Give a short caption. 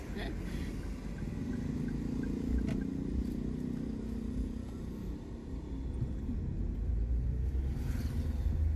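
Low, steady rumble of a car's engine and tyres heard from inside the cabin while driving slowly.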